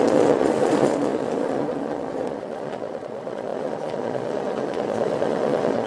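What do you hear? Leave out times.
Inside a moving bus: a steady engine hum and road noise that grows louder and eases off again as the bus drives along.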